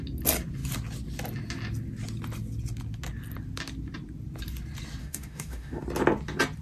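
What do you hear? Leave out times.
Washi tape being handled at the fingertips: faint paper crinkles and small ticks.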